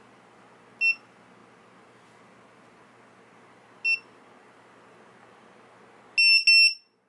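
ViFLY Beacon lost model alarm's buzzer giving short, high single beeps about three seconds apart, in its pre-alarm state after a detected crash, then two longer beeps in quick succession near the end.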